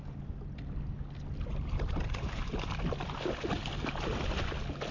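A hooked fish thrashing and splashing at the water's surface beside a kayak as it is brought to the landing net, a quick run of splashes starting about two seconds in, over a steady low wind rumble on the microphone.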